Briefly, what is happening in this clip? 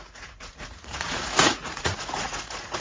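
Plastic treat packaging crinkling and rustling as it is handled and opened by hand, in irregular crackles with a few sharper snaps.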